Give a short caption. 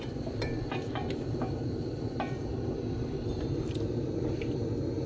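Pots, pans and utensils clinking and scraping while food cooks on a two-burner camp stove, over a steady sizzle.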